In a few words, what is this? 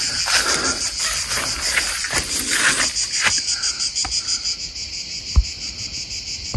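insects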